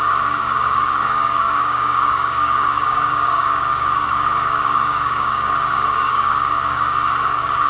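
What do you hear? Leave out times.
Small lathe running steadily, spinning a pool cue shaft, while a hand-held cutter trims the leather cue tip. The sound holds steady and unchanging.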